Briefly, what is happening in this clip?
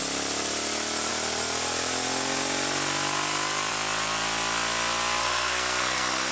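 Yamaha TDM900 parallel-twin engine, fitted with an Over aftermarket exhaust and a tuned engine kit, running under load on a chassis dyno.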